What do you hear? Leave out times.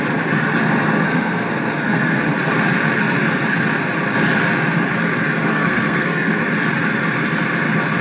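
Portable butane canister torch burning with a steady rushing hiss, its flame heating the joint of a refrigerator's copper filter drier that is being replaced.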